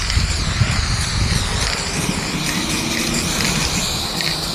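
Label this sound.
spray can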